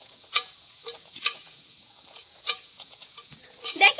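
Insects droning steadily in a high band, with a few sharp taps, three in all, that fit a hen's beak pecking grain from a steel bowl.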